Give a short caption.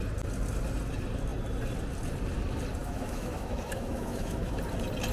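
City street traffic heard from a moving bicycle, with a steady low rumble throughout.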